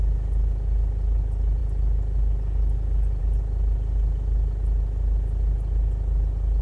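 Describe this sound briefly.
Low, steady rumble inside the cabin of a 2006 Kia Sportage: the car's engine and running noise, with a slight regular throb in the level.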